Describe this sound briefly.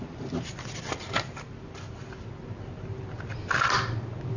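Stampin' Up! Scallop Tag Topper paper punch snapping through designer paper.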